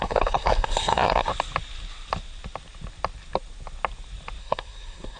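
Rustling and scraping of leaves and twigs right against the camera microphone, then a string of irregular sharp clicks and taps close to the lens, about two or three a second.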